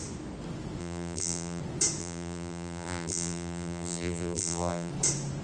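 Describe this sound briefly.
Sharp percussive clicks from a fractions-teaching program playing its rhythm on a loop.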